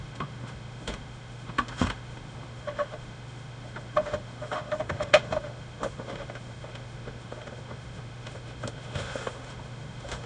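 Plastic case of an old Panasonic flip-display alarm clock being handled and pressed together, giving scattered light clicks and knocks over a faint steady low hum. One spot of the case will not seat, so the parts are being pushed and shifted.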